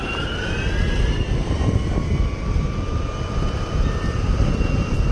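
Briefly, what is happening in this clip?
Electric skateboards (a Riptide R1 and a Boosted Board V2 Dual+) accelerating hard from a standing start.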